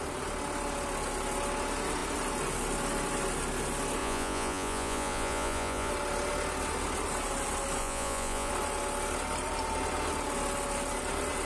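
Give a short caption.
Fiat 640 tractor's four-cylinder diesel engine running steadily under load, pulling a moldboard plough through a field.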